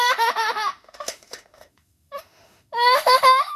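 A child laughing in two high-pitched bouts of quick repeated 'ha' pulses, one at the start and another about two and a half seconds in.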